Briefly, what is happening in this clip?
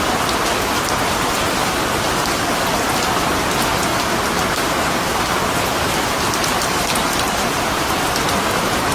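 Steady rain: an even hiss with many scattered sharp drop ticks.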